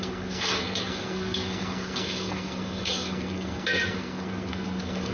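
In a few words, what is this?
pots and pans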